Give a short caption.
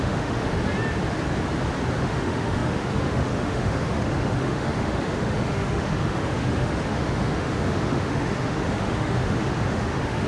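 Steady rushing of a mountain stream pouring over rocks.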